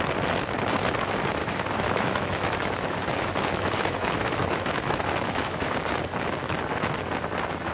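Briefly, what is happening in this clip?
Wind rushing over the microphone of a moving Suzuki GSX-R600 sport bike, its inline-four engine low underneath.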